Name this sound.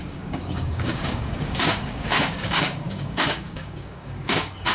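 bamboo tapping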